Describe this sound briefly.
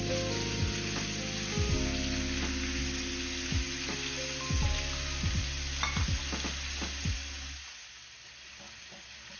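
Marinated chicken pieces frying in hot oil in a frying pan, a steady sizzle, with scattered sharp clicks of metal-and-nylon tongs as pieces are laid in and turned.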